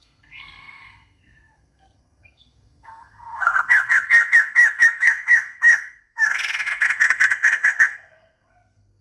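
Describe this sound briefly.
Female white-crested laughingthrush calling a mate.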